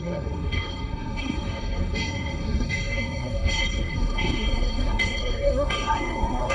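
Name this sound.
locomotive bell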